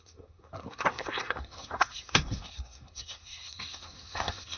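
Paper cross-stitch pattern charts and their packets being handled and shuffled: irregular rustling with scattered light taps and clicks, the loudest tap about two and a half seconds in.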